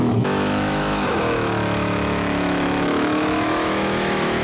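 A car engine revving hard and held high in the revs, its pitch wavering slightly, over a steady hiss. This is typical of a car drifting.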